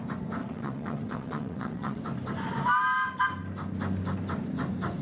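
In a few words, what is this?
steam train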